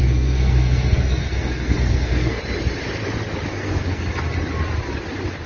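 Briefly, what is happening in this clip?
Wind buffeting the microphone as a heavy, steady rumble, over the wash of surf breaking on rocks.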